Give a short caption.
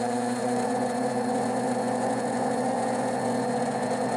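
Brushless Xing 2806.5 1300kv motors and propellers of a 7-inch FPV quadcopter in flight, a steady multi-tone whir picked up by the onboard camera.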